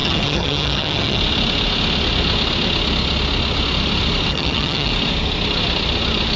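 Mobile crane engines running steadily at low revs under a load-holding lift, a constant low rumble with a steady high hiss over it and a slight swell about a second in.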